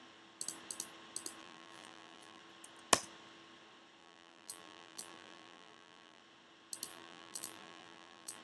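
Computer keyboard and mouse clicking: a dozen or so short taps at irregular gaps, some in quick pairs, with one louder click about two and a half seconds in. A faint steady hum runs underneath.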